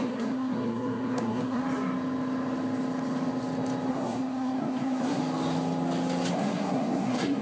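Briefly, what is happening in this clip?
Inside a 213-series electric train while it runs: a steady hum made of several tones.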